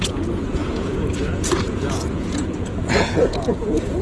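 Background voices of people talking, faint against a steady low hum, with a few short sharp knocks, the strongest near the end.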